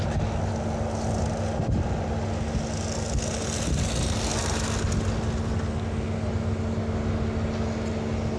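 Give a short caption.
An engine running steadily with a constant hum, as vehicles pass by on the road.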